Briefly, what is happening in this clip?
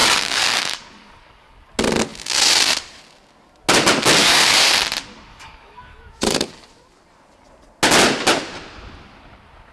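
Multi-shot consumer fireworks cake firing.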